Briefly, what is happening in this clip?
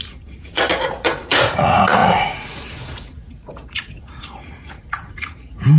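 Metal spoon and chopsticks clicking and scraping against a small aluminium bowl while someone eats kimchi stew with udon noodles: slurping and chewing, with a few brief vocal sounds from the eater.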